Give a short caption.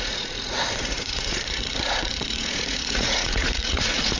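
A mountain bike riding fast down a dirt forest singletrack, heard through an action camera's microphone: a heavy rumble of rushing air and tyre noise, with the bike rattling and knocking over roots and bumps.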